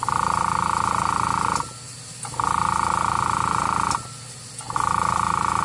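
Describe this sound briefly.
Small airbrush air compressor running with a steady low hum.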